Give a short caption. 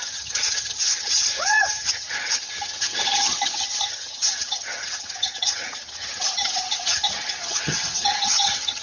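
A chase through dry scrub: dense, irregular crackling and snapping of brush and branches, mixed with a clanking bell.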